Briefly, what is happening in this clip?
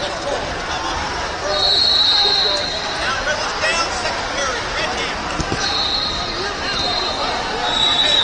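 Big-hall tournament din of crowd chatter, pierced by several short, steady, high-pitched blasts of referees' whistles from the mats.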